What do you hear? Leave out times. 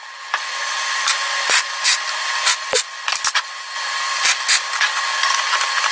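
Steel being worked by hand: clinks, knocks and scrapes as a bent steel bar levers a rolled steel ring flush against its plates.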